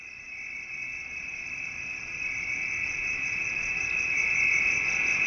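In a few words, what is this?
insects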